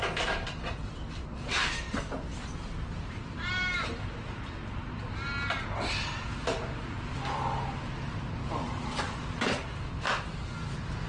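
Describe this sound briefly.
Irregular metallic clanks, knocks and scrapes of heavy generator parts being handled and shifted on the frame, some ringing briefly.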